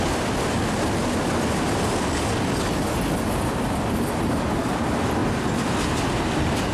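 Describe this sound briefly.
Freight train of autorack cars rolling steadily past at close range: the even, loud running noise of steel wheels on the rails.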